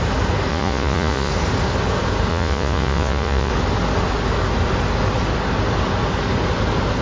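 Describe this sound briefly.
Chicken pieces sizzling in curry sauce in a frying pan on a gas stove while a silicone spatula stirs them.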